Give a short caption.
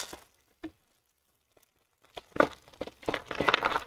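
Clear plastic packaging crinkling and rustling as hands dig sewing-machine presser feet out of a bag. A few short rustles come first.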